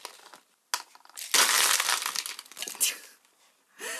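Plastic markers, paint tubes and small bottles dropped onto a table, clattering against it and a plastic palette. There are single knocks first, then a dense burst of clatter about one and a half seconds in as a handful lands at once, and one more knock near the end.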